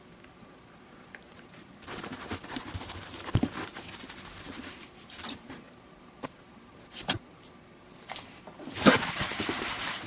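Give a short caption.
Leather baseball glove being handled and its leather laces worked: scattered clicks, scrapes and rubs.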